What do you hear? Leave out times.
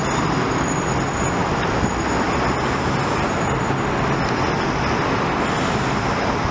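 Metro-North M8 electric railcars running at the platform: a loud, steady rumble and hiss, with faint high-pitched tones coming and going.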